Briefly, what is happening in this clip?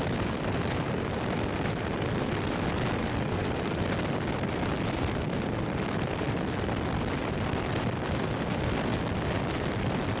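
Steady wind rush on the microphone from a Yamaha R15M motorcycle ridden at around 100 km/h, with the bike's engine and road noise running evenly underneath.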